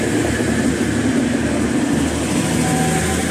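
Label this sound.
train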